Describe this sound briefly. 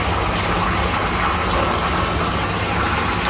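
Steady sound of water running into a fish tank from a pipe.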